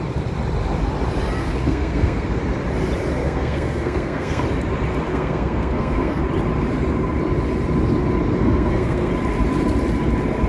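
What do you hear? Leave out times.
Translohr rubber-tyred tram standing at a stop: a steady hum and rumble from its onboard equipment.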